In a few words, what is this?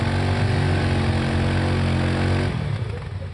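ATV engine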